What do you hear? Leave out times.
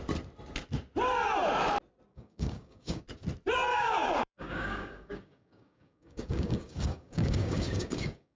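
Badminton rackets striking a shuttlecock in fast doubles rallies: sharp hits echoing in a large arena over crowd noise.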